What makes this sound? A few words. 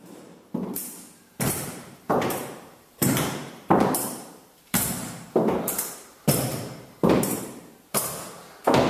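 walking frame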